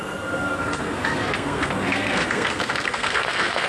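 Audience applauding, the clapping starting about a second in and building, with a murmur of voices underneath.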